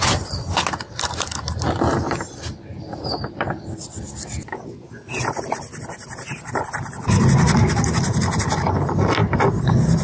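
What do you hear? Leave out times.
Scraping and scratching as small cast-metal knife parts are rubbed with steel wool and picked clean by hand, with scattered light metallic clicks and clinks as the pieces are handled.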